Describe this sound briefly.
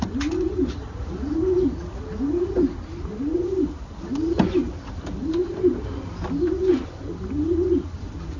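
Racing pigeons cooing.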